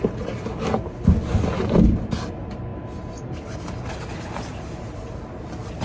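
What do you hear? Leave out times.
Handling noise of someone getting up from a desk and lifting a quilted nylon puffer jacket: fabric rustling and scraping in several bouts.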